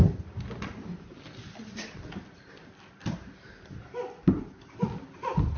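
A large dog scuffling against a man as it clambers onto him, with scattered knocks and a few short whines in the second half.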